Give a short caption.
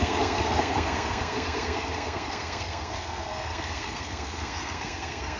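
Thai State Railway diesel-hauled local passenger train passing.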